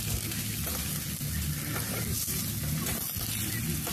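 Chicken breasts and pork steaks sizzling on a small portable charcoal barbecue grill, a steady hiss, with a few light clicks of the metal tongs against the grate as the meat is turned.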